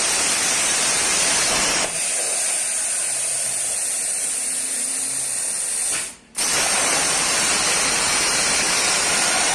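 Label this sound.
plasma cutter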